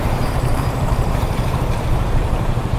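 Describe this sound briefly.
A motorcycle's engine running steadily as it is ridden along a city road.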